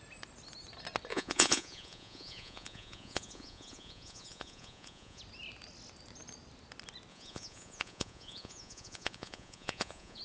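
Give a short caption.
Songbirds chirping and singing in a spring forest.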